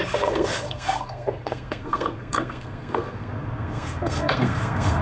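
A brush stroking wood finish onto a bare wooden tabletop: a run of short, scratchy brush strokes, loudest at the start. A low steady hum comes up in the last two seconds.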